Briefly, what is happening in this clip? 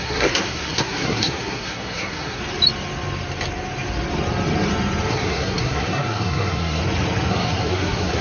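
Twin Suzuki outboard motors running at idle with a few light knocks.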